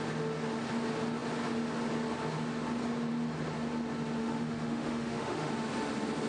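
Passenger train moving along the station platform: a steady drone made of several held tones over a rushing running noise.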